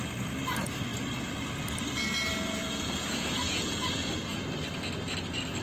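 Ashok Leyland tipper lorry's diesel engine running as it drives off over a rough dirt track, a steady rumble with road noise.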